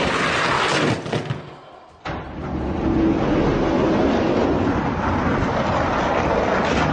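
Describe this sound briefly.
Die-cast Hot Wheels monster trucks rolling fast down a long orange plastic track, a steady dense rolling noise of their wheels on the track.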